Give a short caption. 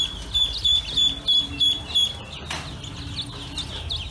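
Pekin ducklings peeping.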